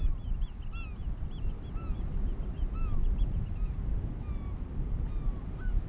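A flock of birds calling in short arched honks, many at once for the first few seconds and then fewer and more spaced out, over a steady low rumble of wind and sea.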